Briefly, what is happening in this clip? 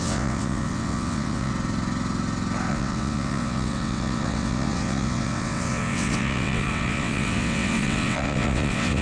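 Small engine running steadily, driving the hydraulics of a trailer-mounted log loader as its grapple swings logs onto the trailer.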